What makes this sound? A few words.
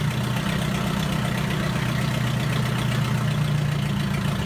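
tractor engine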